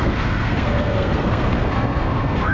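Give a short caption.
Expedition Everest roller coaster train running on its track, heard on board: a loud, steady low rumble with wind on the microphone and a few thin, wavering high tones over it.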